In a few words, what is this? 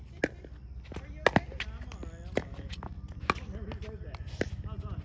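pickleball paddle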